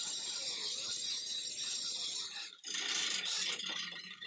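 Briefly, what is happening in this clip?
Handheld electric circular saw cutting through plywood.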